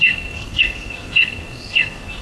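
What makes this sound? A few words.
eagle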